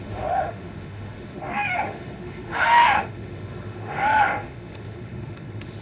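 A hyena giving four high, whining calls, each rising and then falling in pitch; the third is the loudest.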